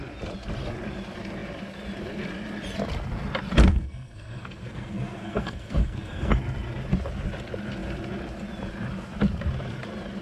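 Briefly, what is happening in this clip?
Traxxas TRX-4 RC crawler driving, its electric motor and gears whining steadily. The whine drops out briefly a couple of times. Sharp knocks and scrapes come as the truck climbs over rocks and pushes through branches.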